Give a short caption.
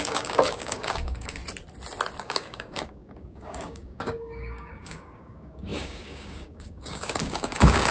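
Parchment baking paper crinkling and rustling in stretches as it is handled and pulled, with a few sharp knocks.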